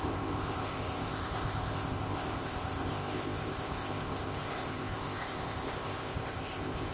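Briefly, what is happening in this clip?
Bench fume extractor fan running steadily, a constant fan noise with a faint hum.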